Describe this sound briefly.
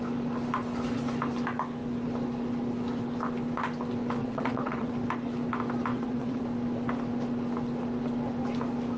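A plastic spatula knocking and scraping against a bowl as a mixture is stirred by hand, in irregular clicks, over a steady low hum.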